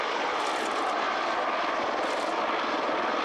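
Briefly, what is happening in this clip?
Mil Mi-24V/35 Hind attack helicopter flying a low display pass: its twin turboshaft engines run loud with a steady high whine over the rotor noise, and the engine note shifts in pitch as it passes overhead.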